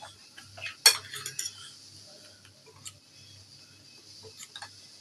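Metal spoon clinking and tapping against a glass bowl as meat chops are turned in a thick yogurt marinade: a few scattered clinks, the loudest about a second in.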